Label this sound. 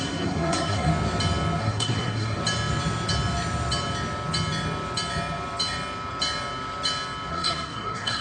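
tram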